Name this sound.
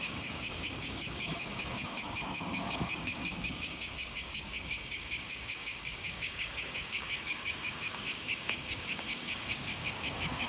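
cicada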